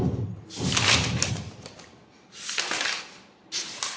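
Pages of a paper textbook being turned, several rustling flips in a row.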